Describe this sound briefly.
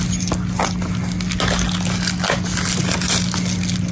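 Clear plastic shrink wrap being torn and peeled off a DVD case: crinkling with several sharp snaps and crackles.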